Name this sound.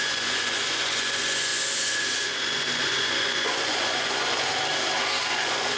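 belt grinder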